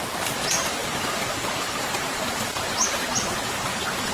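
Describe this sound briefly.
River water running steadily.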